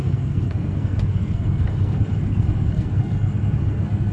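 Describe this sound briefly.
Steady low drone of a pickup truck's engine and road noise, heard inside the cab while driving.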